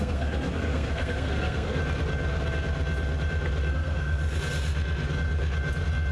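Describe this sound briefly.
CSX diesel locomotive running close by as it hauls covered hopper cars past.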